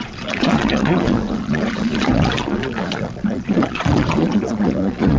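Water slapping and lapping against the hull of a small boat, with scattered knocks and a steady low hum underneath.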